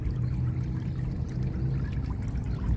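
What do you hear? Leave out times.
Shallow creek water trickling over pebbles.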